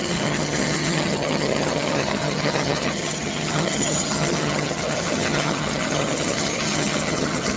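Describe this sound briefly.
Battery-powered toy train with a Doraemon-face locomotive running steadily around a plastic track, its small electric motor and wheels making a continuous noise.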